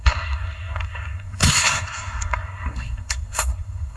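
Two suppressed rifle shots from a bolt-action 6.5 Creedmoor about a second and a half apart, the second the louder, each trailing off in echo, followed by a few light clicks.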